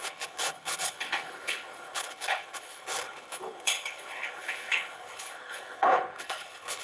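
A knife scraping peanut butter from a jar and spreading it onto rice cakes, with scattered light clicks and scrapes of utensil on jar and plate. A sharper knock about five and a half seconds in is the loudest.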